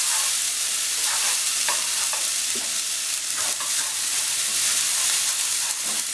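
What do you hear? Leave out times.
Sliced negi (Japanese long green onion) sizzling in hot oil in a nonstick frying pan. It is stirred and tossed continuously with a wooden spatula that scrapes and knocks against the pan in many short clicks over a steady hiss.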